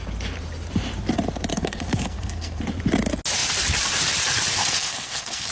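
A dog chewing and crunching on raw vegetables: a run of sharp, irregular crunches and clicks. About halfway through, the sound cuts abruptly to a steady hiss with a few more crunches over it.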